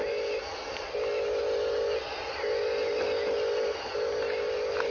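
The electric motor of a Huina 1573 RC dump truck whining in on-off bursts of about a second each, with short gaps between them, four times.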